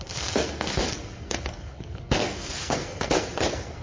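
Fireworks and firecrackers going off: a string of irregular sharp bangs, about seven in four seconds, over a crackling haze.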